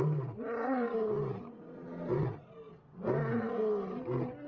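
Male lion roaring: a long roar at the start and another about three seconds in, trailing into shorter grunts near the end.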